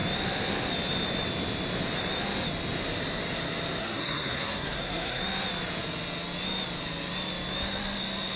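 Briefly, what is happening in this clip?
FPV quadcopter's brushless motors and propellers whining, heard through the onboard action camera's microphone.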